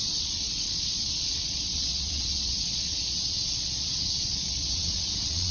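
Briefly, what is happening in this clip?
A chorus of cicadas chirping in a continuous high, sizzling drone that holds steady throughout.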